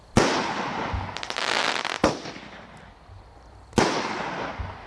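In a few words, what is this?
fireworks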